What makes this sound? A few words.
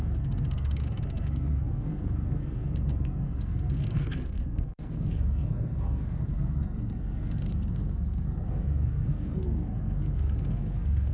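boat engine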